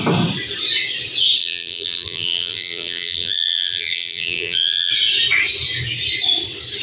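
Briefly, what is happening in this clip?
Many small aviary birds chirping and twittering over one another, a steady chorus of short, high calls.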